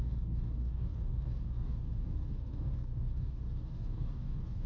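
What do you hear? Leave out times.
2021 Volkswagen Passat B8 driving on a wet road, its 2.0 TDI four-cylinder diesel running steadily under the hiss of rain and tyre spray.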